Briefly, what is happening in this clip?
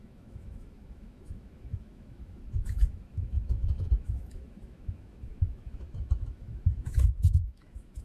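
Pen drawing on paper: irregular short scratches and ticks from the nib, with low soft thuds as the drawing hand rubs and bumps against the sheet and desk.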